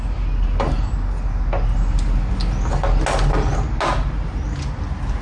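A handful of sharp clicks and knocks as a small bar clamp and the knife scales are handled on a workbench, the loudest right at the start and about three and a half seconds in, over a steady low hum.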